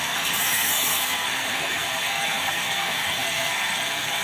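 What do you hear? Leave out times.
Sawmill band saw running steadily as the log carriage moves a hollow, rotten-cored log through the blade to saw off a board.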